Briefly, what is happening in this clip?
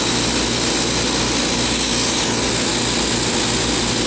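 Hot-air plastic welder blowing steadily as it melts co-polymer welding rod into a core shot in a ski base. The hiss swells briefly a few times.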